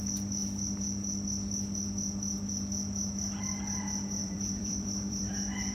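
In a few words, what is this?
cricket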